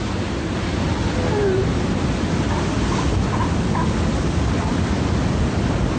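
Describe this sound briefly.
Steady wash of surf breaking on a rocky shore.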